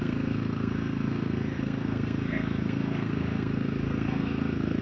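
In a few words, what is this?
shouting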